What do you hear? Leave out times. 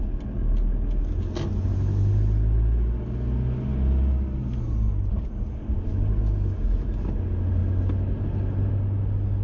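Car engine and road noise heard from inside the cabin, a steady low drone.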